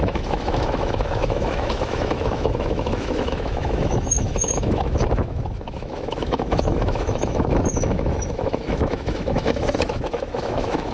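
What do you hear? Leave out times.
Wind buffeting the microphone and the rough rattle of an ONYX RCR electric bike riding over a rocky dirt trail, with a few brief high squeaks.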